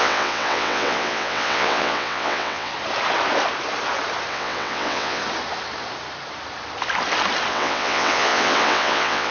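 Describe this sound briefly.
Small surf breaking and washing up a sandy beach.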